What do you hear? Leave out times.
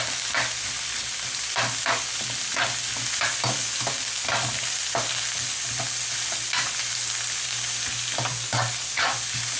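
Sliced onions, garlic and curry leaves frying in olive oil in an aluminium wok, a steady sizzle, as a metal spoon stirs and scrapes against the pan in irregular clinks.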